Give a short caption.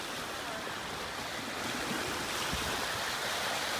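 Small lake waves lapping at the shore, a steady wash of water.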